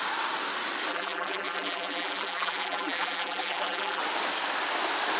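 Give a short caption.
Tiny air-cooled single-cylinder gasoline engine of a model locomotive running steadily at speed.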